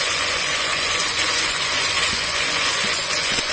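Vegetables and fresh methi leaves sizzling in hot oil in an aluminium pressure cooker, a steady hiss, with a single light click at the start.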